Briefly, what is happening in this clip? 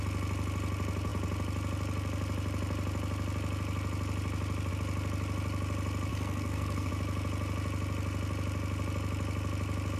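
Stuart Turner WD 1 hp air-cooled flat-twin stationary engine running steadily at idle.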